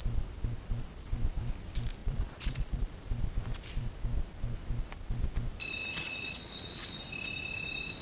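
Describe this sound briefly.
Night insects, crickets, trilling steadily on one high note, with rapid low thumps close to the microphone.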